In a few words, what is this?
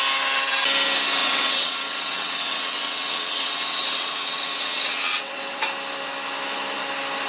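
wooden boards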